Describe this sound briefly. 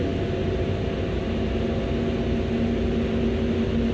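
Steady engine drone of an approaching container ship, a low hum made of several held tones over a low rumble.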